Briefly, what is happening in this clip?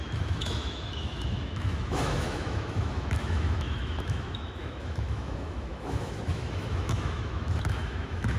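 Basketball being dribbled and bounced on a hardwood gym floor, with sharp repeated strikes and brief high-pitched sneaker squeaks as players cut and stop.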